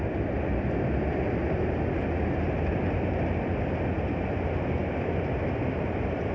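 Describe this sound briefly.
Combine harvester running steadily while harvesting wheat: a dense, even mechanical noise of the engine and working machinery, with no change in pace.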